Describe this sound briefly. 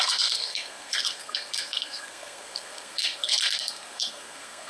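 Scattered small rustles and light clicks of paper and craft supplies being handled on a work table, coming in short irregular bursts with brief pauses.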